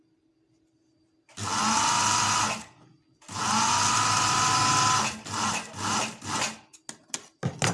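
Electric sewing machine stitching a trouser hem in bursts: two runs of a second or two, the motor whine rising as each starts, then a string of short stabs near the end.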